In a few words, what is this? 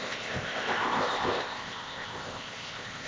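waves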